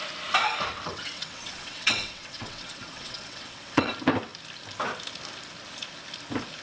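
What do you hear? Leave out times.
Sliced squash frying in hot grease in a cast-iron skillet.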